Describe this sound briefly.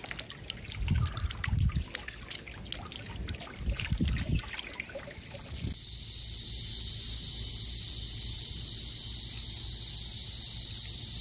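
Small garden water fountain trickling, with a few low thumps.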